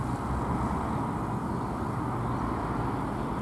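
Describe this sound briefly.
Steady low rumble of outdoor park ambience, with no bells or voices.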